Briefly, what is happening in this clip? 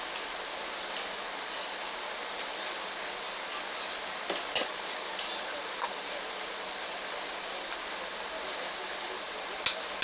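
Sharp clicks and knocks of red plastic lids on shop-counter jars being handled.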